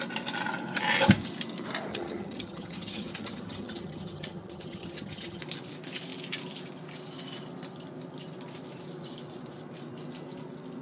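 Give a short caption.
Coins clattering and rattling in irregular bursts as a fruit machine's coin hopper is emptied, over a steady low hum.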